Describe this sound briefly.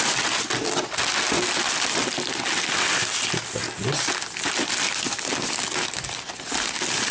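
Packing tape peeled and a cardboard shipping box opened, heard as separate sharp cracks and taps.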